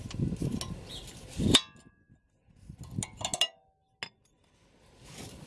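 Toyota Avensis T27 rear brake pads being worked out of the caliper bracket: a sharp metal clank with a brief ring about one and a half seconds in, then a quick cluster of clinks and one last click as the steel-backed pads and their clips knock against the bracket.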